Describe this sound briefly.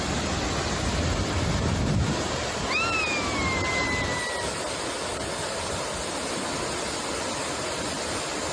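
Waterfall rushing steadily, a constant hiss of falling water.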